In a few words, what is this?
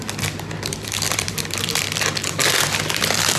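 plastic bag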